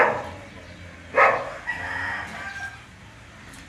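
Two short dog barks, about a second and a half apart, followed by a rooster crowing in the background, its call falling in pitch near the end.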